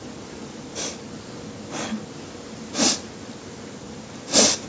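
A person's short audible breaths, four quick puffs about a second apart, growing louder, the last and loudest near the end.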